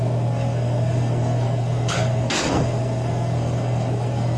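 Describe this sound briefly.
Steady low electrical hum, the kind mains-powered appliances such as a vending machine and refrigerators give off.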